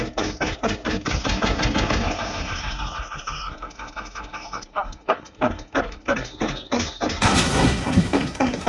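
Tractor engine chugging steadily at about five beats a second. About three-quarters through, a loud crash noise lasting a second or so as the toy tractor tips over.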